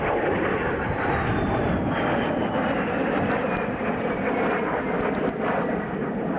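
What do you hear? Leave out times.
A pair of de Havilland Vampire jets flying past, their Goblin turbojets building to a loud roar. A high whine falls steadily in pitch as they go by.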